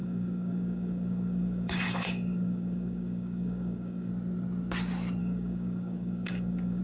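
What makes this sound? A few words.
spoon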